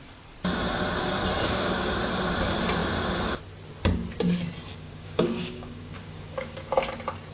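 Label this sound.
cooking pot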